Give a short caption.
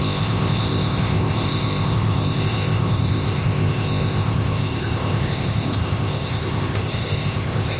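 Steady mechanical hum of running laboratory machinery, with a constant high whine on top and a few faint clicks as hands work fittings on the deposition apparatus.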